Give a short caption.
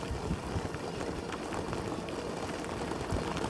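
Fiido L3 folding electric bike riding over a gravel path: its 14-inch tyres crunch on the stones, with dense, irregular knocks and rattles from the bike over the bumps.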